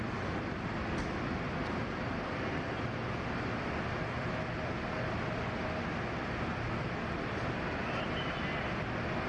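Steady mechanical hum and whir of a KRL commuter electric train standing at the platform with its onboard equipment running, heard at close range with no distinct events.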